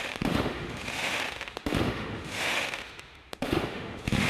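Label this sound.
firework cake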